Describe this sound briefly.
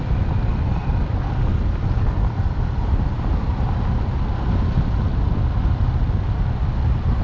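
Motorcycle engine running steadily under way, mixed with a constant low rumble of road and wind noise.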